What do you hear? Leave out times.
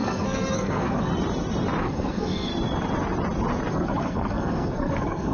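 Wind rushing over the microphone of a moving Bajaj Pulsar NS motorcycle, mixed with its engine running steadily at a slow cruise.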